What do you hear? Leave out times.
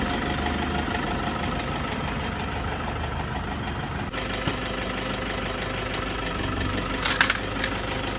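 Car engine idling steadily while its tyre rolls over and crushes wristwatches and a plastic toy figure on paving, with sharp cracking and crunching in clusters.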